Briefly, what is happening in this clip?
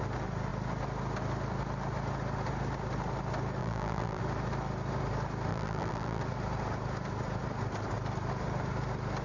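A Club Car golf cart's swapped-in Honda GX single-cylinder engine, with its governor bypassed, running steadily under load as the cart drives along.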